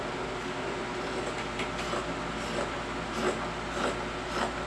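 A steady mechanical hum, like a fan or machine running, with faint snips of scissors cutting cloth from about one and a half seconds in, coming about every half second toward the end.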